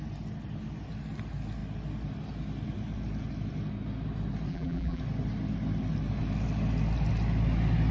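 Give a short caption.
A motor vehicle's engine passing by.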